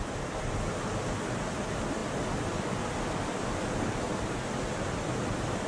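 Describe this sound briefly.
Creek water running over a shallow, rocky riffle: a steady rush.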